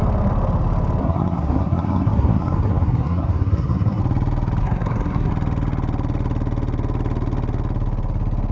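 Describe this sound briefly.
Quad bike engine running steadily while riding over sand, with a dense low drone that slowly gets quieter.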